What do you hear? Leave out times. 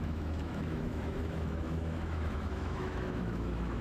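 Wind rumbling steadily over the camera microphone of a moving bicycle.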